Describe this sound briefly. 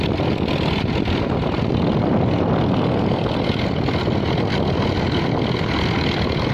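Sonalika 60 tractor engine running steadily under load as it pulls a pipeline trencher through hard, dry soil, mixed with the churn of the digging machine.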